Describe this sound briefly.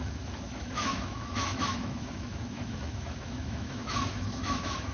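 Steam locomotive running along the track: a steady low rumble.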